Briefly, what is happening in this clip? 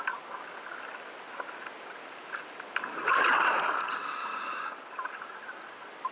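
Scuba diver breathing through a regulator underwater.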